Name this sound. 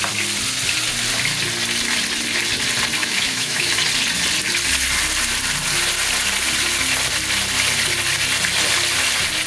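frying fish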